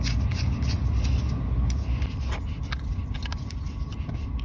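Hex screwdriver driving small M3 machine screws into a 3D-printed plastic part: scattered small clicks and scrapes over a steady low rumble.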